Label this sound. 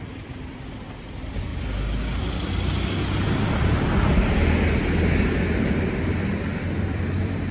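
car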